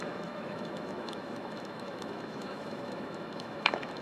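Baseballs clacking as they are tipped from one plastic crate into another: a few scattered light clicks, then one sharp knock near the end, over steady background noise.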